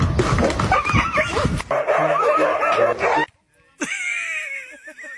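Dogs barking and yelping. After a brief break, a long wavering whine comes near the end.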